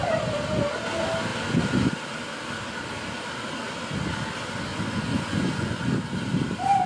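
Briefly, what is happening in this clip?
Train hauled by a Hunslet Austerity 0-6-0 saddle-tank steam locomotive, heard from a carriage window as it runs slowly through a 5 mph speed restriction: a steady steam hiss over an irregular low rumble of the carriage wheels on the track, with a couple of louder knocks.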